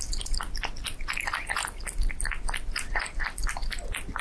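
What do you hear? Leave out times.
A cat chewing and licking wet cat food and raw egg yolk, close to the microphone.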